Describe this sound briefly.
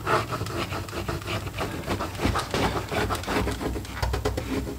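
A small pointed marking tool scratching across the surface of leather, tracing out a sheath welt in quick, uneven strokes.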